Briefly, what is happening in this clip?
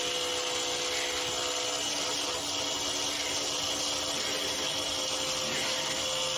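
Small DC-motor spindle of a hobby CNC router running steadily, its drill bit cutting into plywood; a steady whine with a rough cutting noise.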